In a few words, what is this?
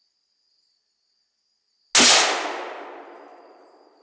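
rifle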